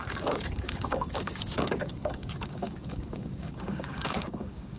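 Scattered small clicks and knocks of fishing tackle being handled while a hooked grouper is held in a lip grip and unhooked, with one sharp click a little over four seconds in, over a steady low background rumble.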